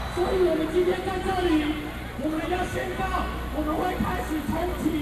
Protest, Speech and the crowd shouting, (Sound and Taiwan -Taiwan SoundMap project/SoundMap20121129-3), Binaural recordings, Sony PCM D50 + Soundman OKM II